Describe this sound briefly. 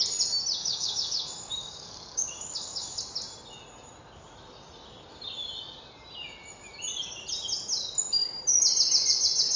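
Birds singing: high chirps and rapid trilled phrases come in bursts over a faint steady background, with quieter gaps between the bursts.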